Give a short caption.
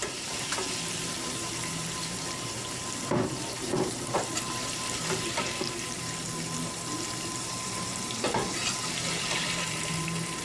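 Breaded catfish fillets frying in hot oil in a steel skillet, with a steady sizzle. Now and then a metal slotted spoon clinks against the pan as pieces are lifted out.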